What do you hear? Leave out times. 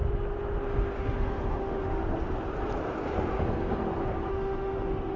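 Electric bike motor whining steadily as the bike rides along, its pitch sinking slowly, over a low rumble of wind on the microphone. A few light clicks come through.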